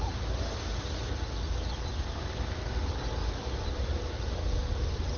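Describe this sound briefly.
Wind rumbling on the microphone over faint, steady outdoor background noise.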